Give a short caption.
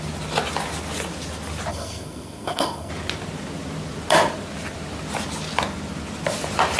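Hands handling a small cardboard earphone box and peeling a clear seal sticker from its top: scattered faint clicks, taps and scrapes.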